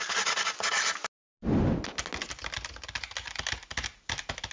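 Marker scratching across paper in quick strokes, then, after a brief gap, a soft thud and laptop keyboard typing, a fast, uneven run of key clicks.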